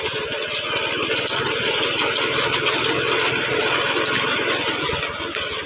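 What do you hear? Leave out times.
Steady running of a slow-moving motor vehicle's engine with a low hum, mixed with wind noise and many small irregular taps such as running footsteps on the road.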